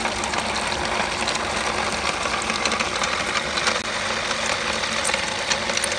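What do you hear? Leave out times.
Motor-driven cast-iron meat grinder running steadily while grinding whole fish through its plate. It runs without a break.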